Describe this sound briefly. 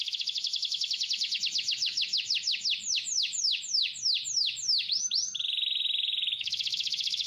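Domestic canary singing: long phrases of fast trills and rapid falling notes.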